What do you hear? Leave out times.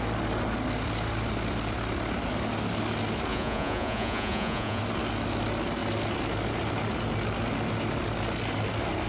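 The twin inverted six-cylinder de Havilland Gipsy engines of a Dragon Rapide biplane running at taxi power.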